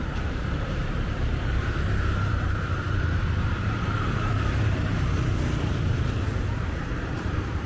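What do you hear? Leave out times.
Steady street traffic noise: a constant low rumble of vehicles with an even hiss above it.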